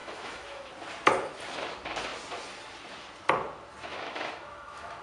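Steel-tip darts thudding into a Bull's Focus II bristle dartboard: two sharp hits about two seconds apart, and a third right at the end.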